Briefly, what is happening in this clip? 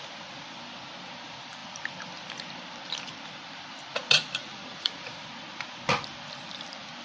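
Wooden spatula knocking and scraping in a stainless steel bowl while dry flour and spice paste are stirred, with a few sharp clinks spread through.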